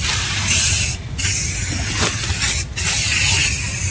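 Buck Bomb aerosol deer-scent can spraying, a high hiss in several bursts with brief breaks between as the nozzle is pressed and released.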